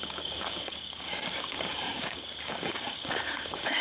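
Footsteps crunching and snapping through dry grass and brush at an irregular pace, with a steady high insect trill going on behind them.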